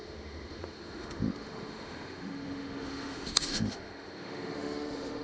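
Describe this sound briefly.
Boat motor running steadily.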